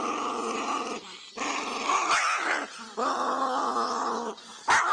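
Small dog growling at an elbow pressed against it: long continuous growls of about a second and a half each, broken by short pauses for breath. The growl rises into a higher snarl in the middle, and there is a sudden sharp outburst near the end.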